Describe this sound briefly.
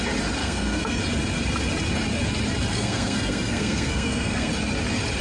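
Chicken skin deep-frying in a wok of hot oil, a steady sizzle over a low rumble, with a wire spider skimmer stirring through it and clicking faintly against the pan. The skin is crisping up as it is refried.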